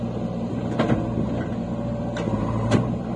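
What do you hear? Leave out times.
Diesel engines of a JCB 3DX backhoe loader and a Mahindra tractor running, with sharp clanks and knocks as the backhoe bucket swings and dumps soil into the tractor's trolley.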